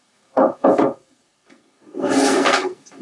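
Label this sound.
plastic profile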